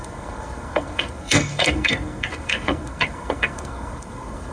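Irregular sharp clicks and knocks as a wrench is fitted and worked on the swivel lock of a homemade truck-mounted crane. The loudest knock comes about one and a half seconds in, and the clicks die away after about three and a half seconds.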